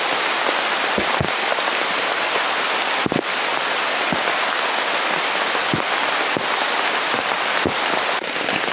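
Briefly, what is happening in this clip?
Steady rain pattering on a tent, with many sharp individual drop hits.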